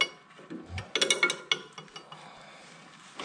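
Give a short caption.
Hand ratchet clicking in short back-and-forth strokes, with metal clicks and taps, as the nut on the control shaft of a Hydro Gear hydraulic drive pump is worked loose.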